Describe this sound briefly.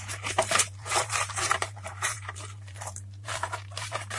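Plastic earbud packaging handled with rubber-coated work gloves: a grey plastic tray and small clear film bags rustling, crinkling and scraping in irregular bursts. A faint steady low hum runs underneath.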